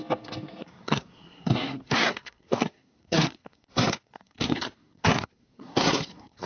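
Plastic snack wrappers crinkling as packets are grabbed and handled, in a run of short crackly rustles, thickening into a continuous crackle near the end.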